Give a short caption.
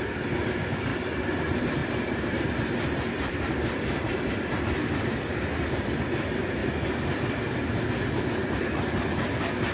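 Heavy freight train of open-top gondola wagons (57 wagons, 5772 tonnes) rolling past at speed: a steady, loud running noise of steel wheels on the rails.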